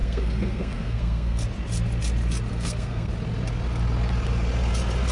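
Banana-blossom florets being sliced on a boti blade: quick crisp cutting strokes, about three or four a second, in a run around the middle and again near the end, over a steady low hum.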